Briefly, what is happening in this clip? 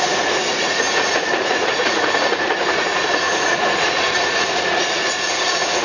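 Freight train's covered hopper cars rolling past at close range: steel wheels rumbling and clattering on the rail, with a continuous wheel squeal ringing at several steady pitches.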